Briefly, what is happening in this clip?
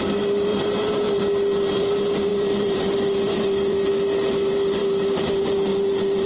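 Airbus A320neo's CFM LEAP-1A turbofan engines running at taxi power as the airliner rolls past and turns away: a steady whine over a loud, constant rush.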